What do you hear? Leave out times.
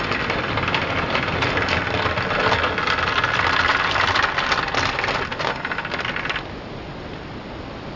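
1930s Walker Fenn clockwork O gauge tinplate locomotive running on tinplate track, its wheels clattering over the rail joints with many small clicks.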